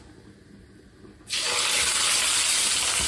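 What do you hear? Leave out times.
Hot oil in a wok ticking faintly.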